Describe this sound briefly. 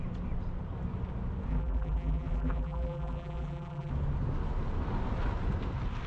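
Car driving along the road: a steady hum of engine and road noise heard from inside the car.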